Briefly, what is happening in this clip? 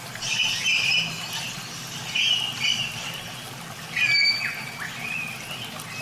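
Birds calling in several short, high-pitched bursts, over a low wash of sloshing water.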